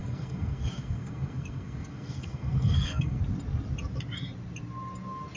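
Inside a moving car: low engine and road rumble with a turn signal clicking steadily, a little under once a second, as the car makes a turn. A short steady beep sounds near the end.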